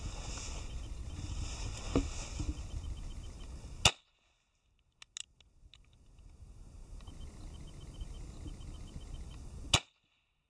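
Two sharp pistol shots about six seconds apart from a Kimar Derringer firing small 4 mm Flobert cartridges. Each shot is followed by a brief dropout in the recording, and a few light clicks fall between the shots.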